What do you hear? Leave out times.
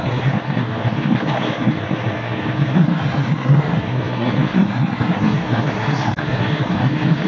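Steady wind rush buffeting an action camera's microphone on a mountain bike speeding downhill on a paved road, with tyre noise on the asphalt under it.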